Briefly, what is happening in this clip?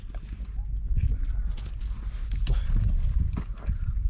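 Footsteps crunching on loose stony ground with scattered clicks and knocks, while a dog eats from a plastic tub.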